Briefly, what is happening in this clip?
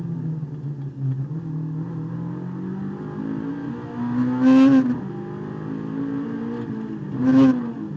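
Honda S2000's four-cylinder engine heard from inside the cabin, running at low revs that rise and fall gently at low road speed.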